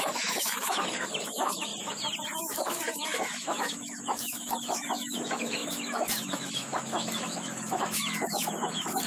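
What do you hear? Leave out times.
Free-range hens clucking, with chicks peeping, in a continuous busy chatter.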